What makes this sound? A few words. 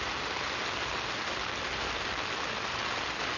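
rain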